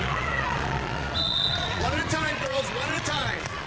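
Hall crowd noise throughout, with one short, steady whistle blast about one and a half seconds in, typical of a volleyball referee's whistle. After it come shouts and squeaky chirps, then a few sharp smacks of a volleyball near the end.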